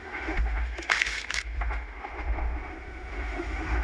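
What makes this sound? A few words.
water splashing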